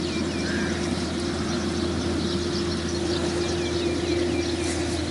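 A small bird's short falling chirps, in two quick runs, early and again about two-thirds through, over a steady unidentified hum.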